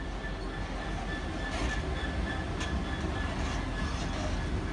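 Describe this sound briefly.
Class 66 diesel locomotive, its EMD two-stroke V12 engine running, approaching and passing slowly at the head of a Sandite railhead-treatment train, growing louder as it nears.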